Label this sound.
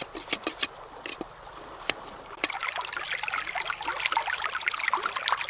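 water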